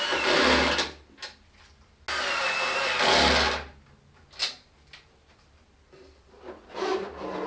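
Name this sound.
cordless drill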